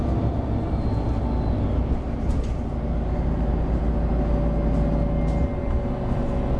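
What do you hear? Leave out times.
MAN Lion's City 12C city bus (2024, NL 280) running on the road.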